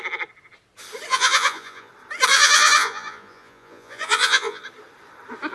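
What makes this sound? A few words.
goat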